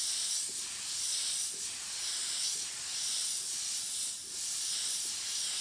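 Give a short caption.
Airbrush spraying paint: a hiss of compressed air through the nozzle.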